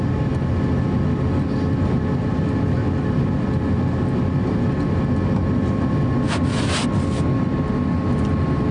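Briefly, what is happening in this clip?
Airbus A350-900 cabin noise while taxiing: a steady low rumble from the Rolls-Royce Trent XWB engines at idle.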